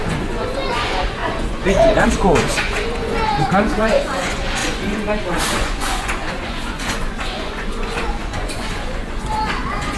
cologne, butzweilerhof, inside a swedish furniture market hall
not visible on the map yet - new branch house of a swedish furniiture company - here atmo in the market hall plus speaker advertisment and muzak ambience
soundmap nrw: social ambiences/ listen to the people in & outdoor topographic field recordings
5 July